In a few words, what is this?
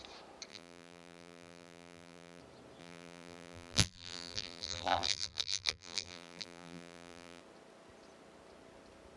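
air rifle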